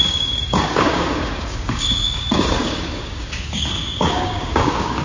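Tennis rally on an indoor hard court: several sharp racket strikes and ball bounces that echo in a large hall, with short high squeaks of sneakers on the court between them.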